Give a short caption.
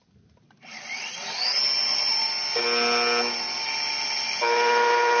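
Benchtop milling machine spindle spinning up with a rising whine.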